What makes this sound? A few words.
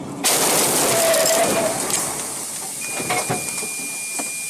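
windshield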